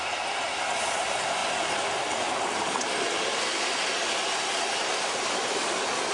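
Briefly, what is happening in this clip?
Steam-hauled passenger train passing close by.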